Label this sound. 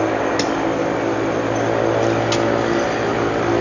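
hoe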